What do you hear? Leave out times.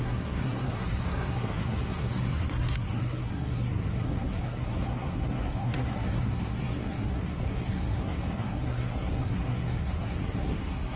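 Freight train rolling past, a steady low rumble of the cars running on the rails.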